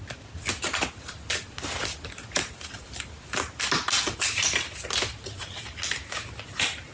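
A tarot deck being shuffled and handled by hand: faint, irregular flicks and rustles of the cards.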